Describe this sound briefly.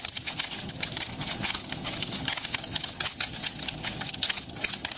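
Bonfire of pruned olive branches with their leaves burning briskly, giving a dense, unbroken crackle of many quick pops.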